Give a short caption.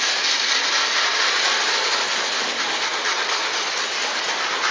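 Freight train cars, centerbeam lumber flatcars and boxcars, rolling past close by: steel wheels running on the rails in a steady din.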